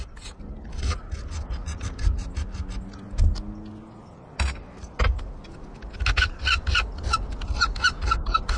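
Hand file scraping along a blue-anodized aluminium arrow-shaft antenna element in repeated short strokes, stripping off the paint and anodizing so the element will make electrical contact with the boom. There is a brief lull about three and a half seconds in, then the strokes come faster and louder near the end, with a light metallic ring.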